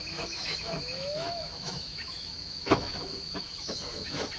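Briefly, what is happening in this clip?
Forest insects keep up one steady high-pitched trill throughout.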